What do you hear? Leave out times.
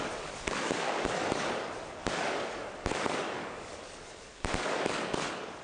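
Two Weco Stormy Flash whirl-effect firework batteries firing together.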